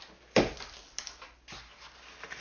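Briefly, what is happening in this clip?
A large cardboard shipping box being opened and its lid lifted off: irregular scraping and rustling of cardboard with scattered knocks.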